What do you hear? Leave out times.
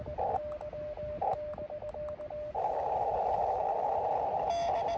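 Morse code (CW) from an Elecraft KX2 QRP transceiver: a single tone keyed on and off in dots and dashes.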